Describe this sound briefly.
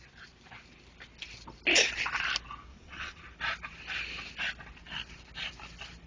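A dog vocalising in short, irregular noisy bursts.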